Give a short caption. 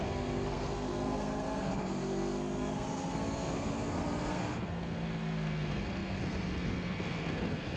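Aprilia Tuono sport-bike engines under hard acceleration, the revs climbing and stepping with each gear change, in three runs. Heavy wind and road noise on the bike-mounted microphone.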